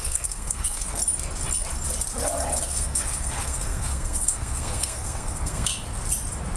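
A pack of dogs playing together, one dog giving a short cry about two seconds in, over a steady low rumble.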